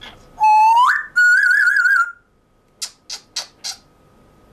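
African grey parrot whistling: one loud whistle that sweeps up in pitch, then a wavering, warbling whistle, followed by four short high clicks.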